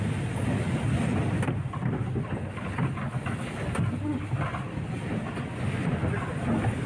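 Electric bumper car running across the rink floor: a steady rumble and rattle, with a few sharp knocks.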